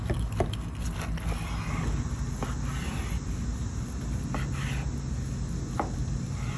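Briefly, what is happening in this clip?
Chef's knife cutting grilled steak on a cutting board.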